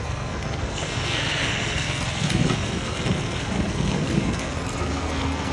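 Coconut-cake batter sizzling in the wells of a hot cast-iron pan, a steady hiss over a low rumble. The hiss brightens for about a second around a second in.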